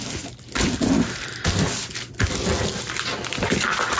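Clear plastic sleeve of a rolled canvas rustling and crinkling in irregular bursts as hands smooth it flat and handle it.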